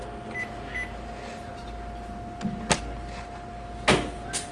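A steady electrical hum with low room noise, two faint short beeps about half a second in, a sharp click about two and a half seconds in, and a louder knock a second later with a weaker one just after.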